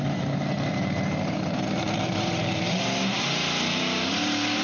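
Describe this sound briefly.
Supercharged engine of a pulling tractor running at full throttle under load.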